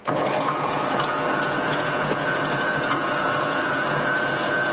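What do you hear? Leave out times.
A few light clicks as the lid's locking bar is set on the bowl.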